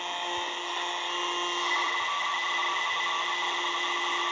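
Shortwave radio teletype (RTTY) signal from the small speaker of a Tecsun R9012 portable receiver: steady data tones over static hiss. The tones grow a little stronger about two seconds in.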